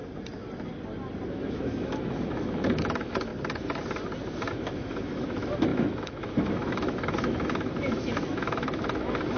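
Paris Métro line 2 train running through a tunnel: a steady rumble of wheels on rail with sharp clicks and a couple of heavier knocks from rail joints and track, about five and a half seconds in.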